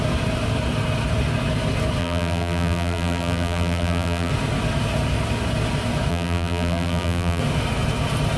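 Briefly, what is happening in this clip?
A pot of beef and radish soup at a full boil on a gas burner: a steady, low rumble of bubbling and burner flame.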